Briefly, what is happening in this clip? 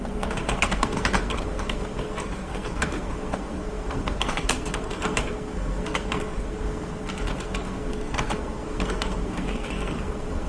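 Computer keyboard typing: faint key clicks in short irregular clusters with pauses between them, over a low steady hum.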